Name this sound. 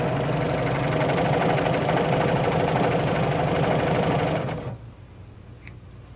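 serger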